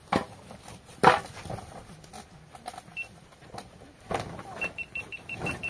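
A few sharp knocks and thumps from tarps, wooden poles and rugs being handled as a tarp shelter is put up; the loudest comes about a second in. Near the end there is a quick run of seven short, high pips at one pitch.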